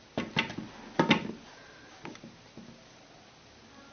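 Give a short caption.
Air Jordan 13 sneakers being handled, turned over and set down on a glass-topped stand: a few scattered short knocks and rubs.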